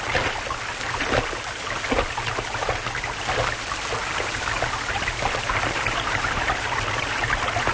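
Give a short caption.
Shallow rocky stream running and babbling, with a steady low hum underneath.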